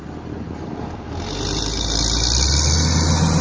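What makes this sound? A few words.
motor grader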